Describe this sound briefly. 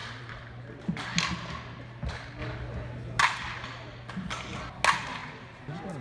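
Softball bat hitting pitched balls.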